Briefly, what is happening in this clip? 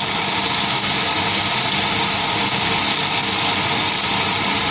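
Steady mechanical hum and hiss with several held tones, unchanging throughout.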